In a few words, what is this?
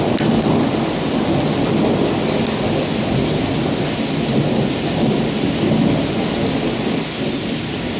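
thunder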